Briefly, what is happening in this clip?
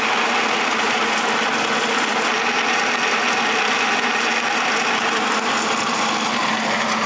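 A 7.5 kW electric pellet mill running steadily under load, pressing a mix of rye straw and spruce sawdust into pellets.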